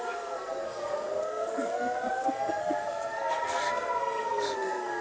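Civil-defence air-raid siren wailing, its pitch sliding slowly down, rising for about three seconds and falling again: the warning for an incoming rocket attack.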